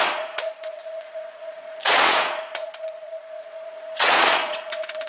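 Three gunshots about two seconds apart from a Canik pistol in a carbine conversion kit, each echoing in the indoor range, with small metallic clinks of spent casings between them and a steady high whine underneath.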